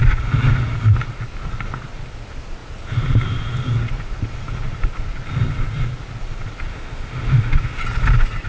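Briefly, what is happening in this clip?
Mountain bike riding over a dirt trail: a steady low rumble with frequent knocks and rattles as the bike goes over bumps.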